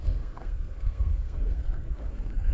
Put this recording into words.
This is a walk around the Kukulcan Pyramyd in Chichen Itza. Tascam DR-40 internal mics. Windy day.